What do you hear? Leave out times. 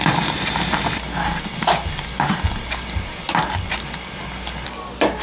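Cooking sounds from a pot of egg-drop soup on a gas stove: scattered knocks and clicks of a wooden spoon against the pot as the soup is stirred, over a low steady background.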